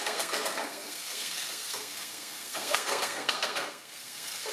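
Turkey and vegetables sizzling in a frying pan with a steady hiss, stirred and scraped around the pan in two bouts of about a second each, one at the start and one past the middle.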